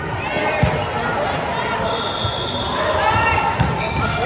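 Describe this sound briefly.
Volleyball rally on an indoor hardwood court: sharp slaps of the ball being passed and hit, with rubber-soled shoes squeaking on the wood floor.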